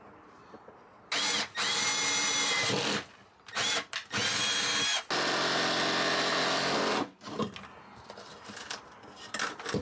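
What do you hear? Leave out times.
A compact cordless jigsaw cuts a rectangular opening through a thin plywood wall panel.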